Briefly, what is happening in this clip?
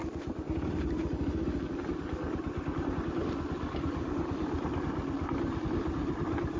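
Motorcycle engine running steadily while riding.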